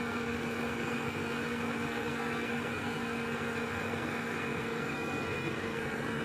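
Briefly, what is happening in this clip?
Tractor diesel engine running.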